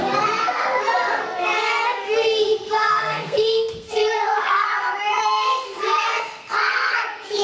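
Young children singing together in high voices, in short phrases with a held note about three and a half seconds in.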